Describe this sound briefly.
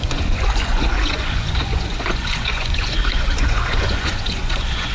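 Kayak being paddled: water trickling and dripping off the paddle blades in scattered small splashes, over a steady low rumble.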